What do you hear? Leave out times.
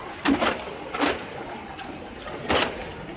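Shallow stream trickling over stones, with small ticks and splashes.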